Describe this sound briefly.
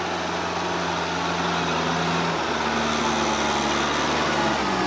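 Kubota M6040SU tractor's diesel engine running under load while pulling a rotary tiller through wet paddy mud.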